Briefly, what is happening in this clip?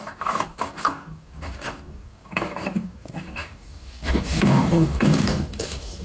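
Knocks and scrapes of a flat-pack kitchen cabinet being handled on a wooden floor.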